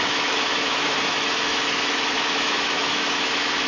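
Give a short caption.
Single-screw palm oil press running steadily under power, with its drive engine going at a constant pace: an even machine noise with several steady tones.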